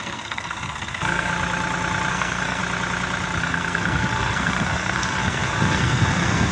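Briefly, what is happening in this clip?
Sonalika farm tractors' diesel engines running steadily. Close up, one tractor idles while its hydraulic tipper raises a trolley loaded with soil. The sound jumps abruptly a few times in between.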